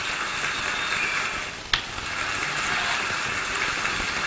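Stadium crowd noise, a steady low hubbub, with one sharp click about two seconds in.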